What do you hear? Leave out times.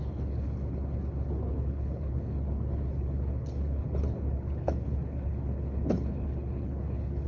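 Steady low outdoor rumble.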